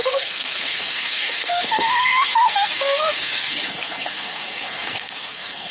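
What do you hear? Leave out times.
Shallow stream water trickling over rock slabs, a steady hiss.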